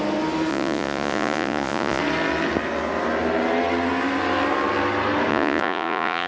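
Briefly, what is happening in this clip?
Racing motorcycle engines at high revs, their pitch rising and falling as the bikes accelerate, brake and pass. Several clips are spliced together, so the engine sound changes abruptly a few times.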